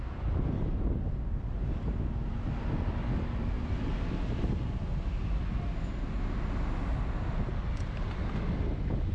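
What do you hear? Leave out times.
Road traffic heard while riding, over a steady low rumble of wind on the microphone.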